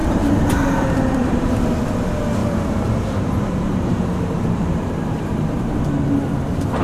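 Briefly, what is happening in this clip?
Nagoya Municipal Subway 3000 series chopper-controlled train heard from on board as it slows. The motor whine falls steadily in pitch and the running noise fades, with a few faint clicks.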